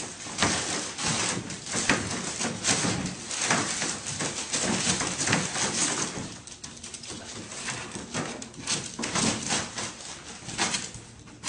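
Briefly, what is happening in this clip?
Newspaper rustling and crinkling under beagle puppies scrambling and wrestling on it in a plastic kiddie pool.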